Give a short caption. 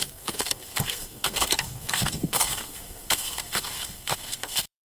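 Irregular sharp clinks and knocks of hard objects striking, in quick succession.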